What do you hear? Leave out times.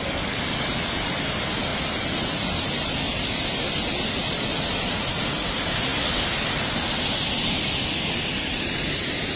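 Steady rush of water from the Ouzoud waterfalls pouring into their plunge pool.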